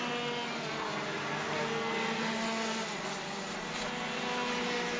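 Several racing kart engines running at once on track, their overlapping notes holding steady or shifting slightly in pitch as the karts go past.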